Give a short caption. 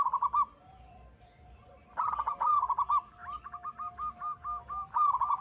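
Zebra dove (perkutut) cooing.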